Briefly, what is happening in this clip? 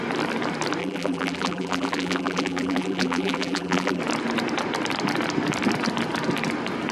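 Rain falling, a dense stream of small drop ticks close to the microphone, over a steady low hum.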